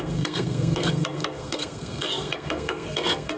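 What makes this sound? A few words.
spatula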